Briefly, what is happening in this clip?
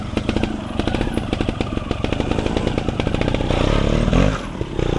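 Trials motorcycle engine running at low revs close by, its firing pulses even and quick.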